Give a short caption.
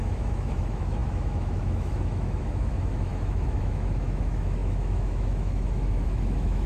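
Parked semi trucks' diesel engines idling: a steady low rumble with no breaks.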